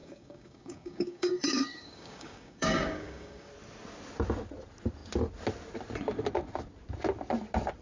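Clinks of a stainless steel coffee pot, two sharp metallic knocks with a short ring about one and a half and two and a half seconds in as it is set back down on the gas stove's metal grate. They are followed by a run of small clicks and scrapes as a thermos is capped and set down.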